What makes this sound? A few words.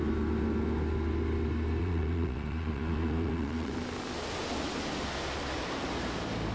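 boat motor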